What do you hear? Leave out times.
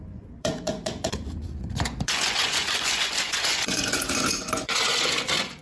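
Kitchen preparation sounds.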